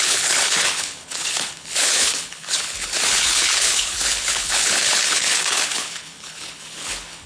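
Plastic packaging crinkling and rustling in irregular bursts as a wrapped item is unwrapped by hand, dying down after about six seconds.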